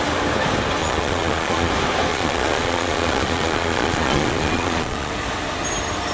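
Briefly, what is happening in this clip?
Shantui crawler bulldozer working, its diesel engine running steadily under load while its steel tracks move.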